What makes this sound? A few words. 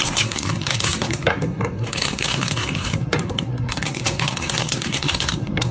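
plastic packaging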